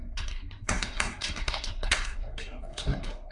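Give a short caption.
Typing on a computer keyboard: a quick, irregular run of keystroke clicks as a line of text is typed.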